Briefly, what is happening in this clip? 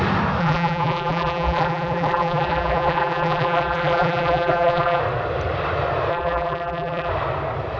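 Boeing 737-800's CFM56 jet engines running at low thrust as the airliner taxis by after landing.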